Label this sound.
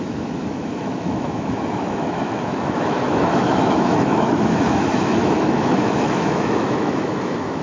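ocean waves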